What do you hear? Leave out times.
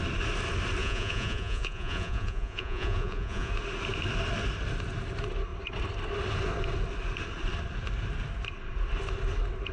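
Strong wind buffeting the camera microphone, a loud, gusting rumble, over the hiss of sliding downhill on wind-packed snow.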